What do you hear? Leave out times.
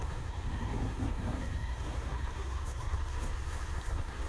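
Motorcycle engine running steadily at low revs with a deep rumble, with a few light knocks over it.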